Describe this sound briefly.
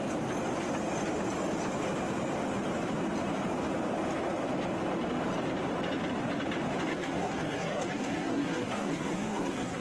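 London Underground 1962 Stock rail adhesion train running past at a platform: a steady, loud rumble of wheels on rail with a constant low hum.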